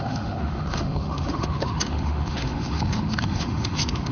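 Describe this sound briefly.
Two puppies, a German Shepherd and a Belgian Malinois, eating kibble and raw chicken from stainless steel bowls: steady chewing and crunching with many quick, irregular clicks of teeth and food against the metal.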